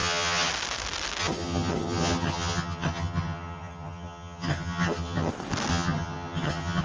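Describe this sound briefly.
Aerial fireworks display: shells launching and bursting in quick succession, a continuous run of sharp bangs and cracks.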